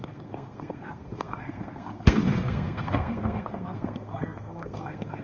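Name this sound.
gunshot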